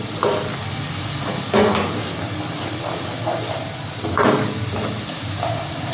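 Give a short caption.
Onion-tomato masala sizzling in an aluminium pot as it is fried and stirred with a spatula, the spices being fried to cook off their raw taste. A few louder scrapes of the spatula against the pot.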